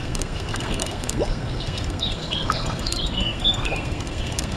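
A small songbird singing a short run of high, downward-sliding notes about two to four seconds in, over faint outdoor background noise with a few light clicks.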